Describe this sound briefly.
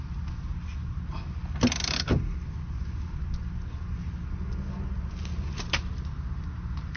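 Metal clicks and clinks of a socket ratchet turning a lug nut by hand to pull a new M12×1.5 wheel stud into the hub.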